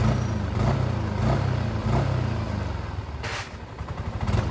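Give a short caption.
Yamaha NMAX 155 scooter's single-cylinder engine running with the throttle blipped again and again, driving the rear wheel through the CVT on the stand. The rear CVT area runs without the clicking ('cetok-cetok') noise, which the mechanic takes as a sign that replacing the worn CVT box bearing has cured it.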